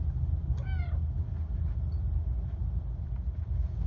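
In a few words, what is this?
cat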